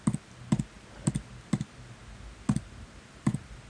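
Six faint, sharp computer clicks, about half a second apart with a short gap in the middle, as lecture slides are clicked forward one after another.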